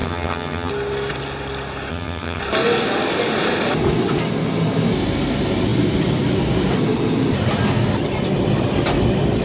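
Restaurant kitchen noise: a steady machine hum for about the first three seconds, then a loud, steady rushing roar, the kind that comes from kitchen burners, steamers or extraction, running to near the end.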